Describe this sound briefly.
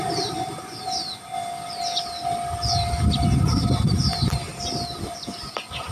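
Outdoor ambience of many short, repeated downward bird chirps over a faint steady siren-like tone.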